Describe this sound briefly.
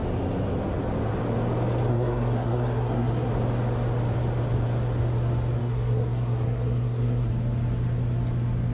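Airliner engines spooling up to takeoff power during the takeoff roll, heard from inside the cockpit.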